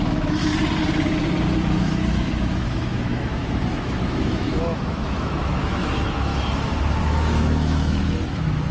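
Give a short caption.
Roadside traffic noise.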